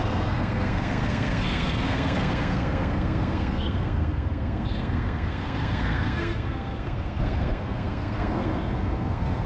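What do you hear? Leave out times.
Busy street traffic heard from a moving vehicle: a steady low engine and road rumble.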